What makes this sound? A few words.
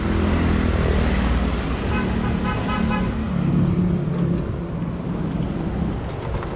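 traffic noise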